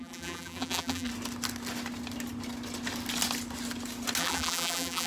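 Plastic packaging of a box of peanut butter Girl Scout cookies crinkling as it is handled: scattered crackles, denser and louder in the last two seconds, over a faint steady hum.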